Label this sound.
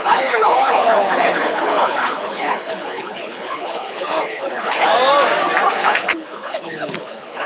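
crowd chatter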